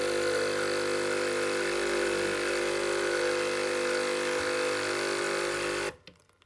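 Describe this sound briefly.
Sage Nespresso Creatista Plus coffee machine's pump humming steadily through a descaling cycle, with water pouring into a plastic jug.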